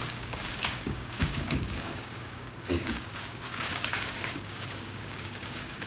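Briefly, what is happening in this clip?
Plastic bag and packaging crinkling and rustling as it is handled, with several sharp crackles.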